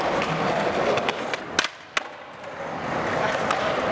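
Skateboard wheels rolling over rough concrete, with two sharp clacks about two seconds in, less than half a second apart. The rolling then drops away briefly and builds again near the end.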